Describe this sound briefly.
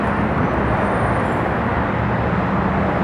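Steady road traffic noise of cars and buses running along a busy city road.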